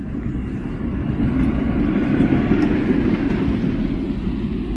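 A road vehicle passing close by: a low rumble with a hiss on top that swells to its loudest about half-way through and then fades.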